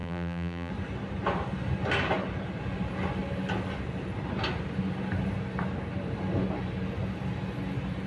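Kobelco hydraulic excavator's diesel engine running steadily under load, with a handful of sharp knocks and scrapes as the bucket digs into stony soil, the loudest about one and a half seconds in.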